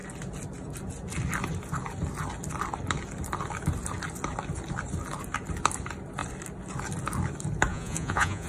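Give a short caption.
Silicone spatula stirring thick, wet pancake batter in a glass mixing bowl, with irregular taps and scrapes of the spatula against the glass.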